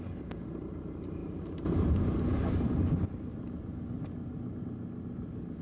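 Inside the cabin of a Ford Mondeo 1.8 TDCi diesel on the move: a steady low engine hum and road rumble. About two seconds in, the sound turns louder and rougher for just over a second, then drops back suddenly.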